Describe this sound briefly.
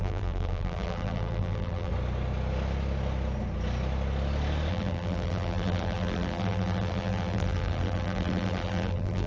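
Old Ford backhoe's engine running loud and steady, heard from the operator's seat, its pitch rising and falling several times as the tractor-loader shoves rocks toward a hole.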